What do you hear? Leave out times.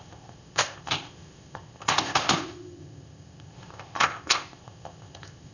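Hard plastic clicks and clacks from a toy chocolate-coin making kit as its parts are handled and its domed mold cover is pressed down.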